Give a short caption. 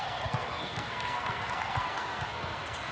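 Busy volleyball tournament hall: a din of many voices, with volleyballs being struck and bouncing on the courts and several short whistle blasts.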